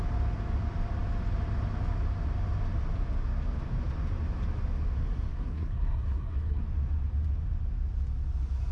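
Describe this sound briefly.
1978 Datsun 280Z's straight-six engine and road noise heard from inside the cabin while driving, a steady low drone.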